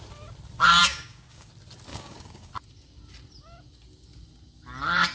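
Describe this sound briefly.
Domestic geese honking.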